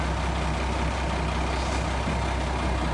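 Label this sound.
truck engine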